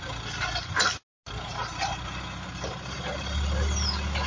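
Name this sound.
crane engine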